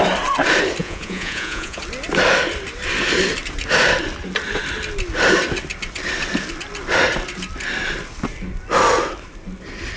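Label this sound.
breathing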